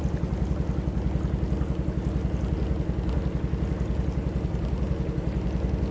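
Engine of a Mokai motorized kayak running steadily under way, a fast, even pulsing drone.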